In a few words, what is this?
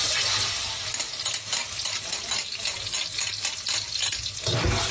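frying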